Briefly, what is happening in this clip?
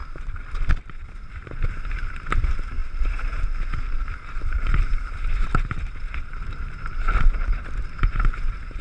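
Mountain bike descending a dry dirt trail at speed: tyres rolling on dirt and the bike rattling and knocking over bumps, with wind buffeting the camera microphone.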